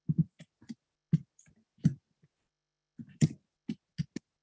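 Computer keyboard keys being typed, an irregular run of short clicks in small clusters as an email address is entered.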